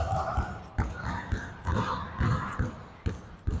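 A basketball bouncing on an indoor court floor in a steady dribble, about two bounces a second, as a behind-the-back dribble is worked backwards.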